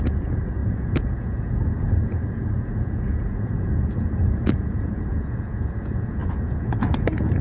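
Car driving on a city road, heard from inside the cabin: a steady low rumble of tyres and engine, with a few short sharp clicks here and there, most of them near the end.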